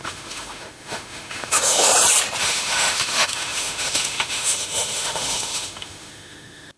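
A fish thrashing and splashing in a landing net as the net is lifted out of the water, with water running off the mesh; the biggest splash comes about two seconds in, then scattered splashes and drips. The sound cuts off suddenly near the end.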